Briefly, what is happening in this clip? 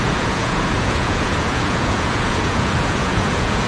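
Loud, steady rushing of strong-flowing water from a small river cascade, an even noise with no breaks.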